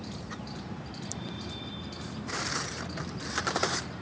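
Thermocol (expanded polystyrene) sheet being handled and broken, giving squeaky, crunchy rubbing about two and a half seconds in and again near the end. Underneath is a steady low hum with faint insect chirps.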